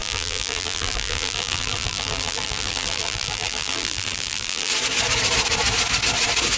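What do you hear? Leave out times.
Hand sanding of a wooden tool handle with a sheet of sandpaper: a steady scratchy rasp of abrasive rubbing back and forth along the wood.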